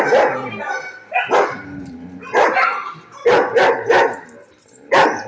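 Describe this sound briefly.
A young dog barking repeatedly: about ten sharp barks in short runs of two or three.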